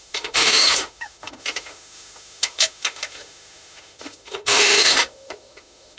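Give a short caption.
Air impact wrench with a 3/4 socket loosening the spindle hub's mounting bolts on a Swisher 44-inch rough cut mower deck.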